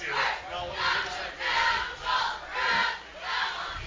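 Stadium crowd voices chanting and shouting in a steady repeated rhythm, about one swell every half second.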